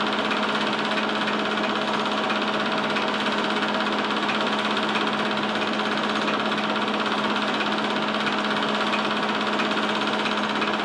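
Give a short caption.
Home-movie film projector running: a steady mechanical whir with a constant low hum.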